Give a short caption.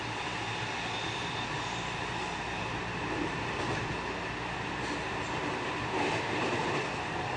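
Onboard running noise of a JR West 207 series 1000-subseries electric train with a Toshiba GTO-thyristor VVVF inverter: steady wheel-on-rail rumble with the inverter and traction motors' whine.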